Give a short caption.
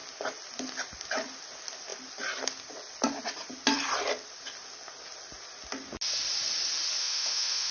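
Metal spoon scraping and knocking against the pot as onions are stirred while they fry, over a steady sizzle.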